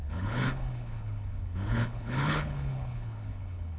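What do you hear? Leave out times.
BMW 320 exhaust with the centre silencer deleted and a cutout valve fitted, revved from idle in short throttle blips.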